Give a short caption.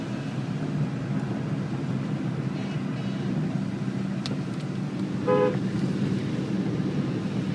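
Steady engine and tyre drone heard from inside a car's cabin on a wet road.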